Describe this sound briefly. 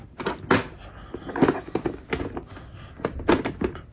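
Clear plastic VHS clamshell cases and cassettes being handled: irregular plastic clicks, clacks and rattles as cases are picked up, opened or shut, and set down, some in quick clusters.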